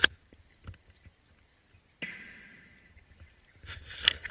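Scuba regulator breathing underwater: a hiss of air that starts suddenly about two seconds in and fades away, with sharp clicks and knocks near the start and again near the end.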